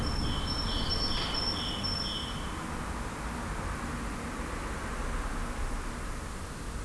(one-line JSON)
{"title": "Thomaskirche, Hamm, Germany - Thomaskirche", "date": "2020-04-12 11:20:00", "description": "empty church, wide open doors... Easter stay-at-home...", "latitude": "51.66", "longitude": "7.79", "altitude": "66", "timezone": "Europe/Berlin"}